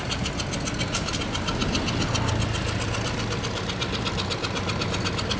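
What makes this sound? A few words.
boat engine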